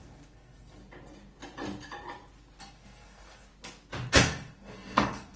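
Three loud, sharp knocks in the second half, each under a second apart, over a quiet room.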